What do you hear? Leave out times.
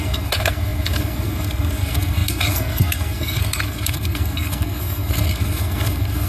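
A motor vehicle engine idling steadily with a low rumble, while many light, sharp clicks and taps come in quick runs through much of it.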